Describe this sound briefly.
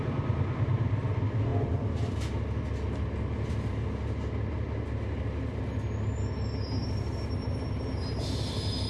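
Cummins ISL9 inline-six diesel engine of a 2011 NABI 416.15 transit bus running steadily, heard from on board.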